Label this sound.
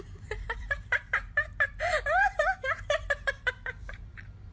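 squeak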